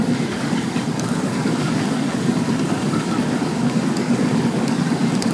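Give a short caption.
Steam locomotive working hard as it hauls a train of coaches past.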